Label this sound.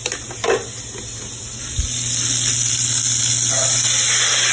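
frying food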